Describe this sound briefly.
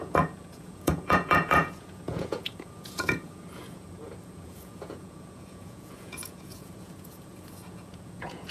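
Small brass-headed hammer tapping a slipped piece of a 3D-printed string ligature back into place.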